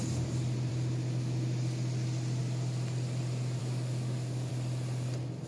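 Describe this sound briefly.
Touch-free car wash spraying water over the car, heard from inside the cabin: a steady rush of spray over a low hum.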